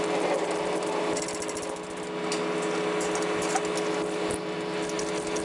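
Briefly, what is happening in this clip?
Truck engine running at a steady speed, a drone of several fixed tones, with rapid clicking and rattling over it.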